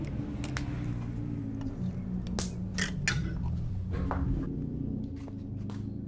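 Raw chicken pieces dropped one after another into seasoning liquid in a large metal wok: wet slaps and knocks against the pan, the loudest a few in quick succession about two to three seconds in.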